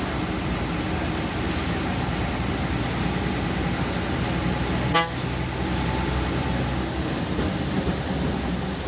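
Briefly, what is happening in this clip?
Bus's diesel engine running under way, heard from inside the driver's cabin as a loud, steady low drone with road noise.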